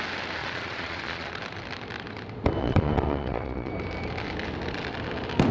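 Fireworks going off close by: a steady crackle of bursting shells, with two sharp, louder bangs, one about two and a half seconds in and one near the end.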